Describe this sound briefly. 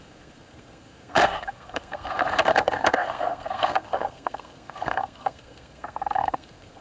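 Underwater clicks and knocks from a spearfisher's speargun and gear.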